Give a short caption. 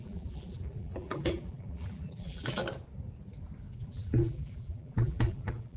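Wooden pattern pieces, mostly plywood, knocking against each other and the workbench as they are handled and set down.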